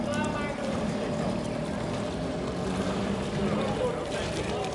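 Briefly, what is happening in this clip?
Outdoor city ambience: a steady engine hum under a noisy wash, with brief snatches of distant voices.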